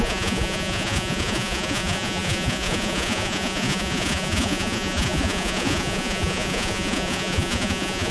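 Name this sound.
jet engine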